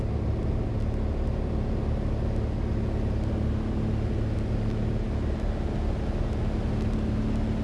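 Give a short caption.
Cessna 182's piston engine and propeller droning steadily in cruise, heard inside the cabin.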